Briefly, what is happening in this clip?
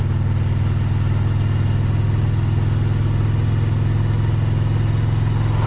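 Motorcycle engine running steadily at cruising speed, heard from the rider's seat with wind and road noise.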